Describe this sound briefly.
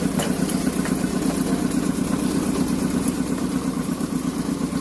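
Small narrow-gauge rail locomotive's engine running steadily with a fast, even firing beat, heard close up from the driver's seat as the locomotive travels along the track.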